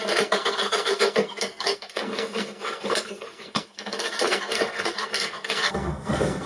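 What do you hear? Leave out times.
Hand plane and edge tools shaving a wooden canoe paddle in rapid, repeated scraping strokes, sped up threefold.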